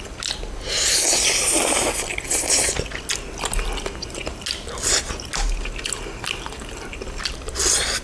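Close-miked eating of jjamppong noodles: wet chewing with many small mouth clicks, and a long slurp of noodles about half a second in and another near the end.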